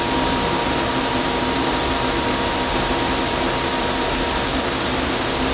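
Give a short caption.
Steady, even hiss of background noise.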